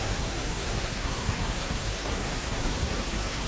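A steady, even hiss like static, with no distinct sounds standing out in it.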